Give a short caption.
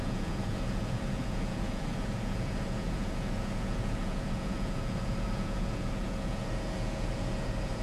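Helicopter engine and rotor noise heard from inside the cabin in flight: a loud, steady drone with a low rumble and a few constant whining tones.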